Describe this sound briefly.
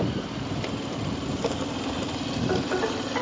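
Motorcycle engine running at low road speed, with wind buffeting the microphone.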